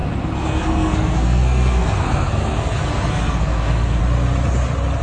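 Heavy earthmoving machinery's diesel engine running steadily under load, a deep rumble that swells a little about two seconds in.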